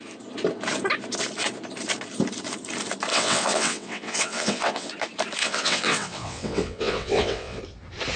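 Plastic wrap and packing tape crinkling and tearing as a parcel is cut open with a knife, then cardboard rustling and clicking as the box is opened. It comes as a busy string of sharp crackles, with the loudest click about four and a half seconds in.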